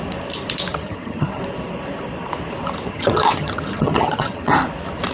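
Close-miked tearing and pulling of a baked pork hock by hand, with scattered small crackles of its skin and wet squishes of meat. A few louder crackles come about three and a half and four and a half seconds in.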